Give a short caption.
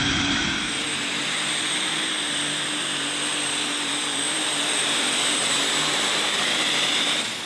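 Modified Ford pulling tractor's engine running hard under load.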